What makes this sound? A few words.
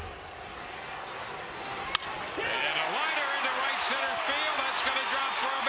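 baseball bat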